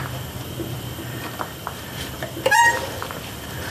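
A screwdriver working at a valve in a Briggs & Stratton engine's valve chamber, making a few faint metal clicks over a low steady hum, with one short, sharp squeak near three seconds in.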